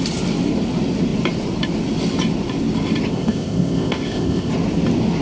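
A wooden spatula stirs rice in a blackened cooking pot, scraping through the grains with a few sharp knocks against the pot, over a steady low background noise.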